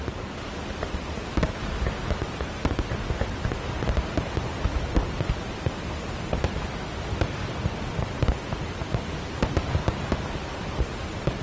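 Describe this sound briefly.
Fireworks display.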